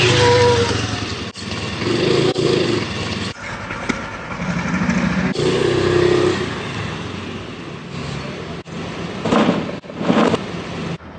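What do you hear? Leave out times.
Motor scooter engine running at low speed, heard in several short clips joined by abrupt cuts.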